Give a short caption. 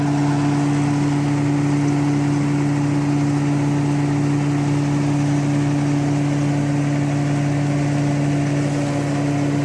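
Sonalika 60 RX tractor's diesel engine running steadily at high speed, driving a forage chopper.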